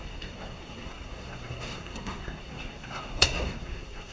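Pan of vegetables in coconut milk simmering, a steady low bubbling hiss with scattered small ticks, and one sharp click about three and a half seconds in.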